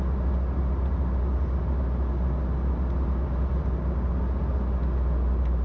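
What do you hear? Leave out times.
Steady cabin noise inside an Embraer E195 airliner: the low drone of its twin CF34 turbofan engines under the rush of air over the fuselage, holding even throughout.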